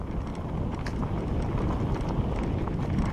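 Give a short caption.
Mountain bike descending a rocky dirt singletrack: wind buffeting the microphone over tyres crunching on loose stones, with scattered clicks and rattles as the bike rides over rocks.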